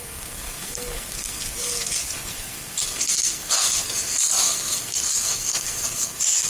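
Mule deer bucks walking through dry brush and leaf litter: irregular crackling and rustling steps that begin about three seconds in, the loudest near the middle and near the end.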